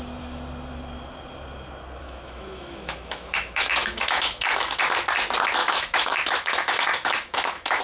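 A woman's voice holds the final sung note at the start, then a small audience claps: about two and a half seconds in, a burst of hand-clapping sets in, with separate claps still audible, and it thins out and stops near the end.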